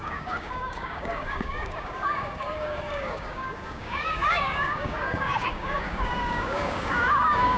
Lülsdorf, Niederkassel, Deutschland - Schulhof, Pause / Schoolyard, break
Kinder rechts vom Mikrophon auf dem Schulhof, Kinder auf dem Weg zur Schule und Autos links vom Mikrophon / Children right from the microphone in the schoolyard, children on their way to school and cars left from the microphone
Niederkassel, Germany, 20 May 2015